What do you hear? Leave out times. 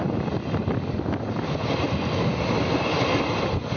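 Puyuma Express electric train passing close by, a steady rumble and rush of wheels on rails, mixed with wind buffeting the microphone.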